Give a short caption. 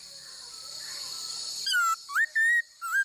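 Laughingthrush singing.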